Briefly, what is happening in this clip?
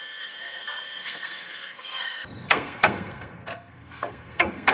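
Pneumatic belt file sander running against the steel corner structure of a truck bed, a high steady whine that sags slowly in pitch as it bears on the metal.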